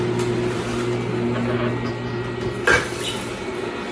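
Tribest Green Star Elite twin-gear juicer running with a steady low hum while greens are pressed into its feed chute. A single sharp knock comes about three seconds in.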